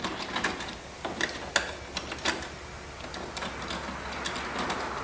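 Small irregular clicks and ticks of a No. 3 Phillips screwdriver turning a screw out of a scooter's plastic foot peg.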